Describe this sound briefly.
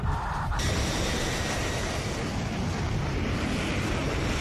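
Jet aircraft flying low and fast.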